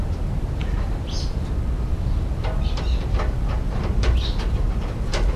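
Small birds chirping now and then over a steady low rumble, with a few light knocks as someone climbs the rungs of an extension ladder.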